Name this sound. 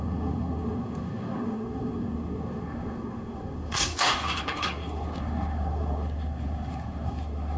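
slingshot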